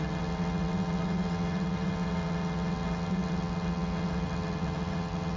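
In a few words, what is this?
mains hum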